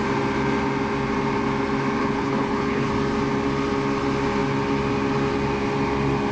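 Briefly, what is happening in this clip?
Speedboat engine running steadily at speed, an even loud drone over the rush of the churning wake.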